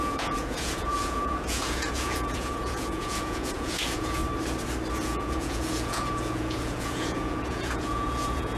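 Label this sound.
shadowboxing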